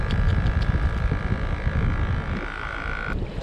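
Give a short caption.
Wind buffeting the microphone in a steady low rumble.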